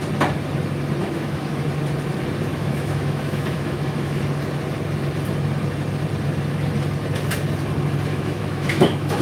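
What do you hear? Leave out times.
Indesit IDC8T3 8 kg condenser tumble dryer running mid-cycle: a steady low hum with the drum turning, and a few short clicks and knocks scattered through.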